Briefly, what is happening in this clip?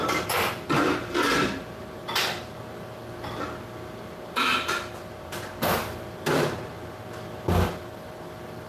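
Irregular knocks and clatters of things being handled in a kitchen, about nine in all.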